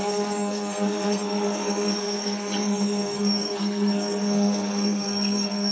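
Track-construction train machinery running steadily: an unchanging low hum with overtones and a thin high whine, with a couple of faint clicks around two and a half and three and a half seconds in.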